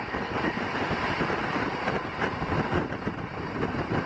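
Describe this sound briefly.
Passenger train running at speed, heard from on board: a loud, steady rumble of wheels on rails and rushing air.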